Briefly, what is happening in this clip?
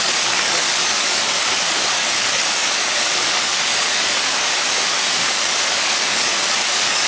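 Waterfall cascading down stepped rock ledges into a pool: a steady rush of falling water.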